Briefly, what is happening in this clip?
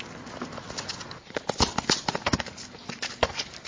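A basketball bouncing on an outdoor concrete court among boys' running footsteps: a string of irregular sharp thuds and slaps.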